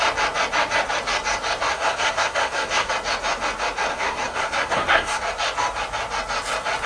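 Spirit box, a radio scanning rapidly through stations, sweeping: a steady, choppy hiss of static chopped into about six short bursts a second.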